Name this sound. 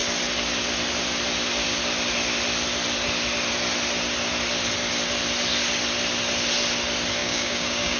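pressure washer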